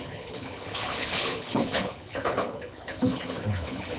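Water splashing and wet scrubbing on ceramic bathroom tiles, in irregular swishes with a few sharp knocks.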